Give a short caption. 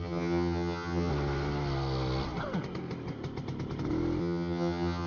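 WSK two-stroke single-cylinder motorcycle engine running under way, its revs climbing and easing off several times.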